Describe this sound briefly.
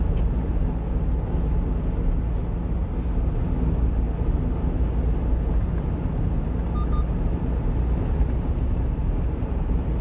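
Engine and road noise of a 1-ton refrigerated box truck on the move: a steady low engine drone over tyre and road noise.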